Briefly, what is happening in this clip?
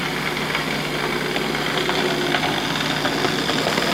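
OO gauge model Class 35 Hymek diesel locomotive running along the track: a steady electric-motor whirr with small clicks from the wheels on the rails.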